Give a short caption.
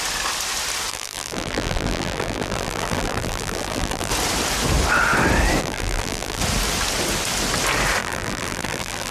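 Heavy rain falling steadily.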